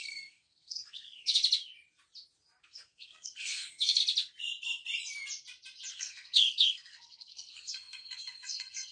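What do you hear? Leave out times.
Caged Asian pied starling (jalak suren) singing unprompted: a varied string of chirps and whistles mimicking other songbirds, including cililin calls.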